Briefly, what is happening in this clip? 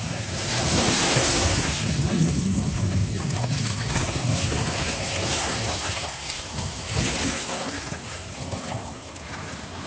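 Wind buffeting the microphone over small sea waves washing in the shallows, rising and falling in slow surges, with a few short splashes in the water.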